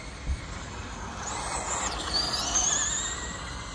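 Radio-controlled cars running on a track, their motors whining in high pitches that glide up and down as they pass, loudest around the middle. A brief thump comes about half a second in.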